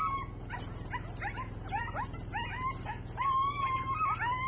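Young sled dogs being harness-broken, yipping and whining as the team runs, many short rising cries with a few longer held howls about three and a half and four and a half seconds in. A steady low hum runs underneath.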